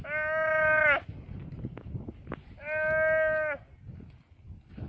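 Buffalo calf bleating in distress as Komodo dragons eat it alive: two long calls of about a second each, held at a steady pitch. A low rustling noise and scattered clicks run underneath.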